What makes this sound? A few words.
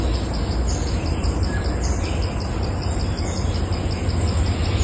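insects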